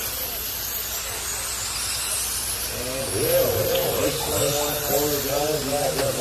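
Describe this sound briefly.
Radio-controlled late model race cars running laps on a dirt oval, their motors making a high whine that rises and falls as they pass.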